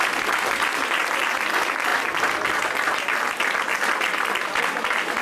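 Audience applauding: many hands clapping in a dense, steady patter at the close of a recited monologue.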